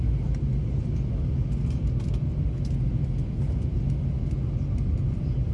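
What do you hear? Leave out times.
Steady cabin noise of a jet airliner in flight, heard from a passenger seat: the engines and rushing air make a low, even rumble.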